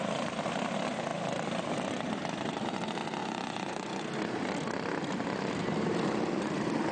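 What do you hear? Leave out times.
Several racing go-kart engines running together as the karts circle the track, a continuous buzz whose pitch wavers as they pass.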